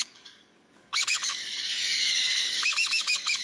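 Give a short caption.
Meyer's parrot chick, 13 days old, giving short, sharp chirping calls in clusters of three or four, five clusters with pauses between, typical of a hand-fed chick's food-begging calls. A breathy hiss rises and falls under the calls.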